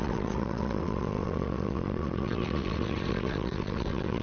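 Go-kart engine running at speed as the kart is driven through a corner: a steady low drone that holds level throughout.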